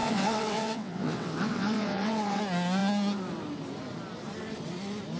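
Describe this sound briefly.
Several 65 cc two-stroke minicross bikes racing in a pack, their engines revving up and down in quick, warbling bursts as the riders work the throttle through the corners.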